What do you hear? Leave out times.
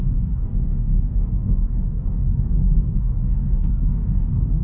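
Car driving on a snowy road: a steady, low rumble of engine and tyre noise, with faint scattered ticks over it.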